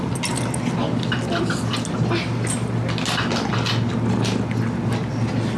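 Cat chewing crunchy dry cat treats and pawing the plastic treat-dispensing toy: a string of irregular, crisp little clicks and crunches, over a steady low hum.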